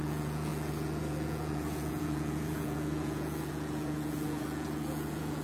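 Steady low drone of a moored ship's diesel engine running at idle, even and unchanging.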